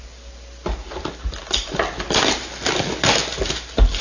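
Plastic packaging of a trading-card hobby box crinkling and rustling in the hands as the box is picked up and handled, in a string of irregular crackles starting about a second in.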